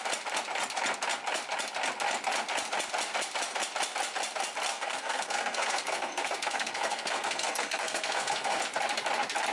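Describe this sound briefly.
Mechanical power hammer pounding a red-hot iron bar held in tongs.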